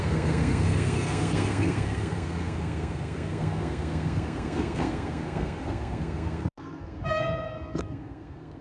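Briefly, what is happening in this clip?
Railway coaches rolling slowly past with clatter of wheels over rail joints.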